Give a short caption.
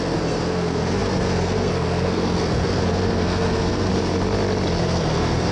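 Suzuki RV75's small two-stroke single-cylinder engine running at steady low revs as the bike rides through shallow river water, with the splash of the front wheel in the water.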